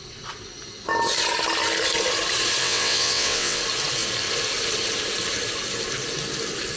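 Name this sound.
pouring liquid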